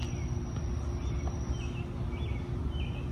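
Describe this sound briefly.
Outdoor ambience: a steady low rumble with a faint hum, and birds chirping now and then.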